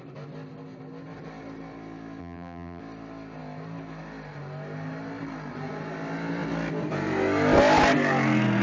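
An 800-horsepower NASCAR stock car accelerating flat out down the straight, its engine growing louder as it approaches. It passes close by about eight seconds in, the loudest moment, and the engine note then falls in pitch as it goes away.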